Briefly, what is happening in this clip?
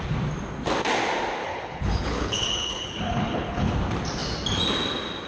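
Squash rally.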